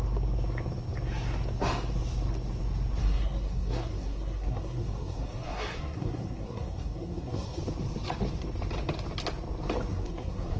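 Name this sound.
cat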